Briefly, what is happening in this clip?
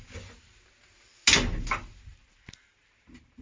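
Hinged landing door and doors of an original ZUD passenger lift being opened and shut by hand: a series of bangs, knocks and rattles.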